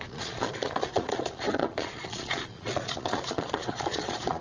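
Spoon stirring a sticky mix of white glue and shaving cream in a bowl, with irregular clicks and scrapes of the spoon against the bowl and soft squelching of the mixture.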